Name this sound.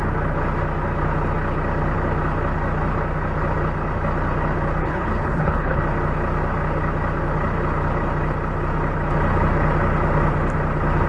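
truck engine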